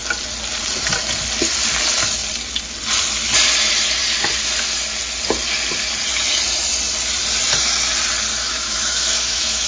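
Flour-dredged beef neck bones searing in oil and butter in a pan, sizzling steadily. Now and then there is a light click or knock as the pieces are turned over.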